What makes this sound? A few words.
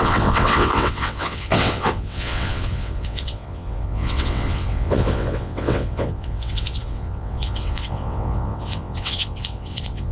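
toy packaging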